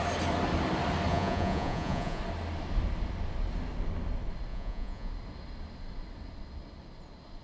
Sound effects > Vehicles
Tram screech 1
Tram screeching near Mariaplan, Gothenburg, recorded with a Zoom H5.
tram, streetcar, traffic, field-recording, street, city